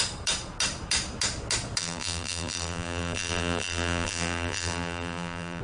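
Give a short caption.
Sharp metal-on-metal strikes ringing off a motorcycle's front brake caliper as a seized slide pin is knocked loose. The pin is stiff, dry of grease and slightly rusted from rain water.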